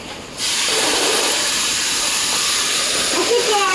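Garden hose pistol-grip spray nozzle spraying water onto a car, a steady hiss that starts about half a second in as the trigger is squeezed.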